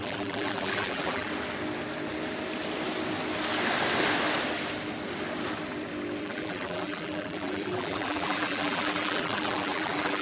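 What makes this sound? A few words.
ocean waves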